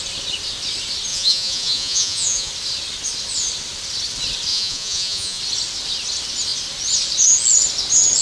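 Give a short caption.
Fairly faint chorus of many small birds chirping high-pitched calls throughout.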